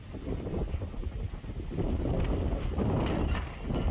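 Wind buffeting the microphone in a steady low rumble. About three seconds in comes a louder rush of noise with a few sharp knocks at its start: something nearby falling.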